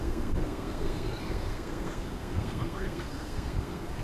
Soundscapes > Nature
20250312 Collserola Birds People Nice
Collserola, Nice